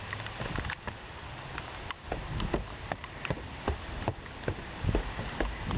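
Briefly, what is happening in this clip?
Steady rain hiss.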